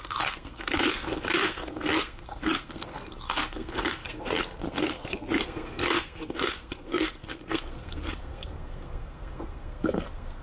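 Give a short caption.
Close-miked crunching and chewing of crisp baked cheese crackers made with kaki no tane rice-cracker pieces.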